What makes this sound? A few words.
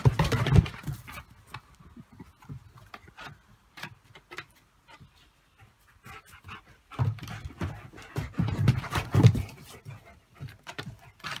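dog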